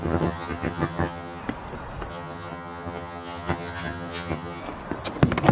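Goat hooves tapping on wooden boards as several goats walk and trot about, a run of irregular knocks that bunch up and grow louder near the end.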